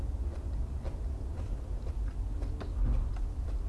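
Close-miked biting and chewing of raw magnolia petals: irregular small crisp clicks, with a louder crunch about two and a half seconds in, over a low steady hum.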